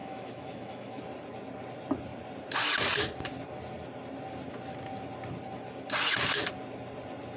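Cordless battery brad nailer firing twice, about three and a half seconds apart, each shot a short burst of about half a second, driving brads through the roof into the wooden birdhouse. A faint click comes just before the first shot.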